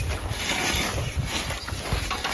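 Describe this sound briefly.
Hand-pushed cycle weeder working dry, stony soil: its 10-inch spring-steel blade scrapes and crunches through the ground, with irregular clicks and knocks from stones and the metal frame.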